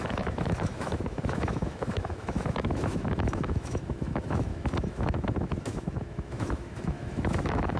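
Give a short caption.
Heavy wind buffeting the microphone as a small jon boat runs through choppy water, with frequent irregular knocks as the hull slaps the chop.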